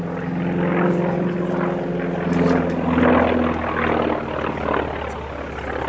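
North American T-28 Trojan's Wright R-1820 nine-cylinder radial engine and propeller running at high power in aerobatic flight. The engine note shifts lower about two and a half seconds in, with a deeper rumble building after that.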